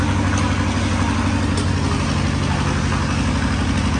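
A combustion engine idling steadily: an even, low hum.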